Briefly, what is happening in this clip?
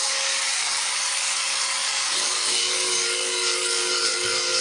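Handheld electric angle grinder winding down with a falling whine, a few knocks as it is handled.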